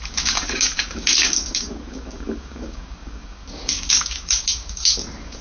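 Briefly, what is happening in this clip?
Plastic candy wrapper being torn open and crinkled by hands: a dense run of sharp crackles.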